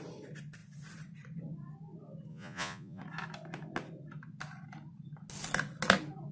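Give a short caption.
Multimeter test leads being handled and laid down on a plywood board: scattered clicks, taps and rustles.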